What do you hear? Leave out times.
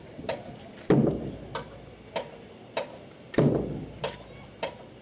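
A squad doing rifle drill in unison.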